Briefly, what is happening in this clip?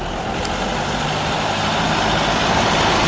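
A car passing on the road.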